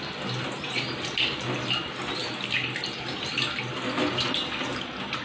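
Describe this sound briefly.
Clear bottle-gourd and prawn soup simmering in a wok, bubbling with many small pops and gurgles over a steady low hum.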